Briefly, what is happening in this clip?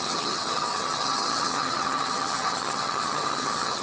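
Pampered Chef Deluxe Cooking Blender running a blending stage of its cooking cycle on hot lemon curd.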